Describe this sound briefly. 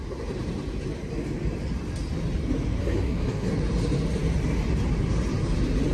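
Long CN intermodal freight train rolling past close by: a loud, steady rumble of steel wheels on the rails.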